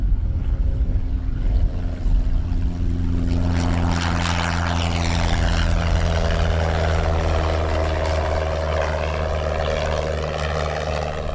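Single-engine Cessna's piston engine and propeller running at climb power as the plane lifts off and climbs past. The drone grows fuller about three and a half seconds in, then slowly falls in pitch as it draws away.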